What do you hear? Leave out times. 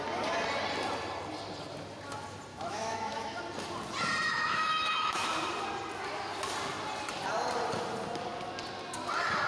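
Voices calling out in an echoing badminton hall during a rally, with occasional sharp hits of rackets on the shuttlecock.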